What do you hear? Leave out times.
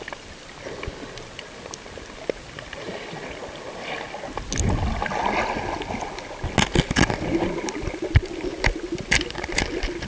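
Underwater sound picked up by a camera below the surface: water sloshing and gurgling around the camera in bursts.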